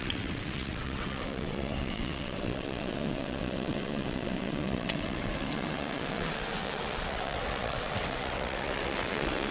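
Steady wind buffeting the microphone, a low rumble, with ocean surf rushing behind it.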